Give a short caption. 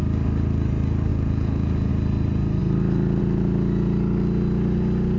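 Yamaha V Star 1300 V-twin motorcycle engine running under way along a country road, its note rising and falling several times as the throttle and gears change.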